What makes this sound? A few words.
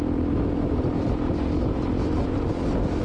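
motorcycle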